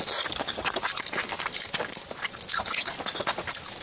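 A person biting and chewing crunchy fried food: a dense, irregular run of short crisp crunches.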